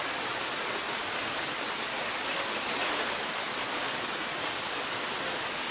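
A gurgling stream rushes steadily and loudly while an orange-headed thrush gives three short, very high, thin calls about three seconds apart. The middle call is the loudest.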